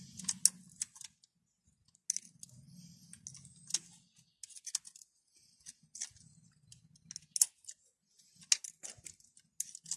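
Irregular metal clicks and clinks of a combination wrench on the top-cover bolts of a tractor's diesel injection pump, over a low rumble that comes and goes.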